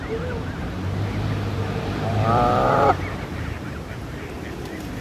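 Canada goose goslings peeping softly while feeding, with an adult Canada goose giving one short call about two and a half seconds in, the loudest sound.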